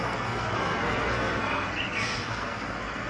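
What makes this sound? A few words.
alarm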